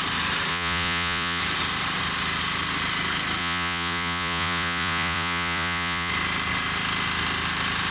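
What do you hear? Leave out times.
Engine-driven portable drum concrete mixer running steadily at a constant speed.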